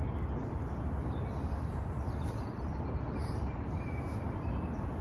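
Steady low outdoor background rumble with a few faint bird chirps.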